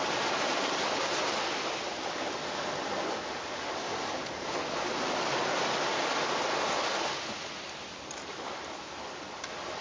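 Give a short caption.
Sea surf washing on the shore.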